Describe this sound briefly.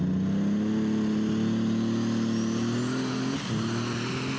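Super stock pulling-tractor engines running at full power with a high turbocharger whistle over the engine note. One tractor pulls hard for about the first two-thirds and fades away.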